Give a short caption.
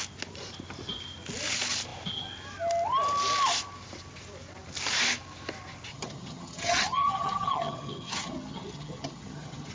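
Layers of pounded black ash being peeled off the log in long splints.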